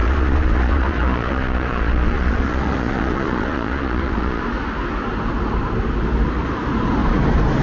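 Road traffic going by on a town street: a steady wash of tyre and engine noise with a low rumble, one vehicle swelling and fading about seven and a half seconds in.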